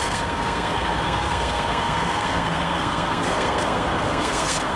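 Rotisserie spit turning on a charcoal kettle grill: a steady hiss with a faint motor hum, and a few faint clicks near the end.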